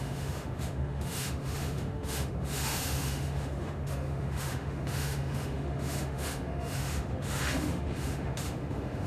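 Steel trowel scraping and smoothing a dry sand-cement mortar bed, in repeated short, irregular gritty strokes, over a steady low hum.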